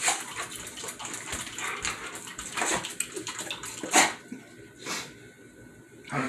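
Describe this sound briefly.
Plastic toy water pistol squirting its stream in repeated spurts, hissing and splashing, while a German Shepherd snaps at the water with a few sharp clacks of its jaws.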